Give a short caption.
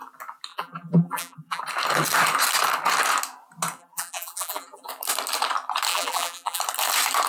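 Foil wrappers of Bowman Draft jumbo card packs crinkling and crackling as hands shift the stacked packs and pick one up to open, in irregular bursts of clicks and rustles.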